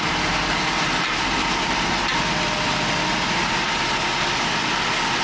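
Backhoe loader's diesel engine running steadily, with two short sharp clicks about one and two seconds in.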